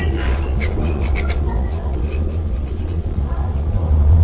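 Usuba (single-bevel Japanese vegetable knife) sawing back and forth in short strokes through a daikon radish as it is turned, peeling it into one thin continuous sheet (katsuramuki). The sound is a faint, soft, irregular scratchy slicing.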